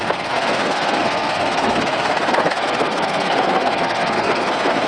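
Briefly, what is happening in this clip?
UH-60 Black Hawk helicopter running on the ground, its turbine engines and main rotor making a loud, steady noise.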